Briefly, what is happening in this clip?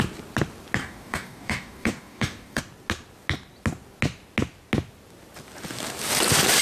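Wooden tarp peg being hammered into the ground.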